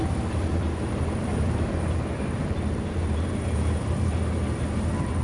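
Helicopter hovering overhead: a steady rotor-and-engine rumble with a strong low band.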